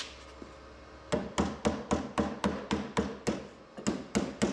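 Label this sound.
body hammer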